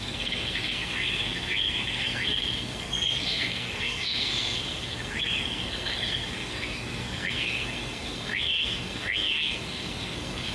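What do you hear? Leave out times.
A dense chorus of many birds calling: a continuous stream of short high chirps and quick whistled notes, with a faint steady low hum underneath.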